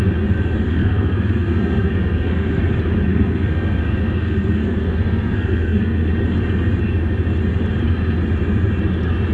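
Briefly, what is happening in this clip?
Freight train of open-top hopper cars rolling steadily past, a continuous low rumble of wheels on rail, heard from inside a car.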